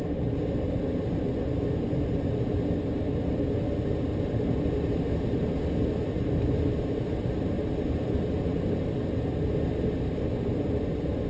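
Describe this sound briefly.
Steady rush of air over the canopy of a light aircraft gliding with its engine stopped and the propeller standing still.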